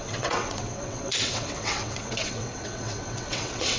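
Handling noise as objects are picked up and moved on a CNC router's table: a few separate light knocks and clicks, the loudest about a second in. Under them runs a steady low hum.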